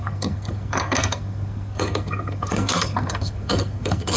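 Light, irregular clicks and taps of hard plastic as the green plastic leaf-shaped picks of a Fruits Plant kitchen gadget are pushed into the holes of its plastic stack.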